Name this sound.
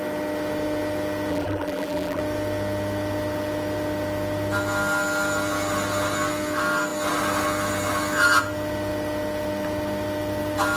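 slot mortiser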